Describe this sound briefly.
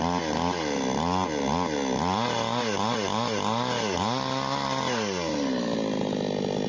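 Two-stroke chainsaw running.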